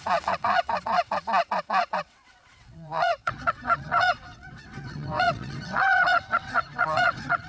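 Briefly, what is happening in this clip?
Canada goose calling: rapid runs of honks and clucks, loud and close.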